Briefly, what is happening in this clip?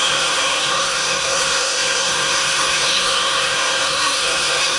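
Hand-held angle grinder with a cutting disc spinning up and cutting through the thin steel blade of a weed slasher: a steady whine over the hiss of the cut.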